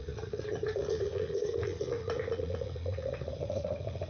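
Camden Stout nitro draught can being poured upended into a pint glass: beer splashing and fizzing into the glass, with a faint tone that climbs slowly as the glass fills.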